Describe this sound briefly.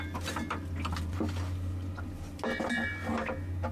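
Irregular metallic clinks and clicks of a spanner and brass gas fittings as a regulator and hose connector are fitted at a gas bottle.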